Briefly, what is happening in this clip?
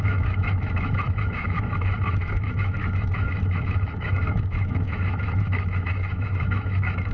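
Mountain bike ridden at speed over a snowy, muddy trail: a steady low rumble of wind and tyre noise on the camera's microphone, with a constant patter of small rattles and ticks from the bike.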